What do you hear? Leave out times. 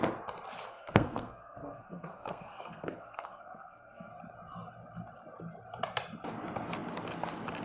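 Scissors cutting through a stiff clear plastic blister pack, with crackling and crinkling of the plastic as it is cut and pulled apart.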